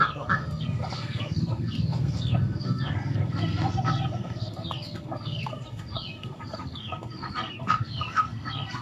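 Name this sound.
rooster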